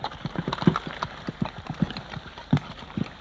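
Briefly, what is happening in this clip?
Horses' hooves clip-clopping at a walk on a rough dirt road, as a two-horse team draws a loaded hay cart past.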